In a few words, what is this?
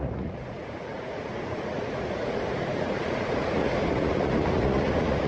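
waterfall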